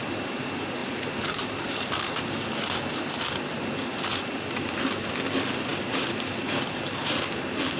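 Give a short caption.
Fluffy freezer frost crunching close to the microphone as a disc of it is bitten and chewed.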